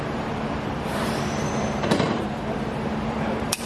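Steady workshop hum, with a brief hiss of air about a second in and two sharp metallic clicks, from the hex socket and ratchet being worked on the tight transaxle drain plug.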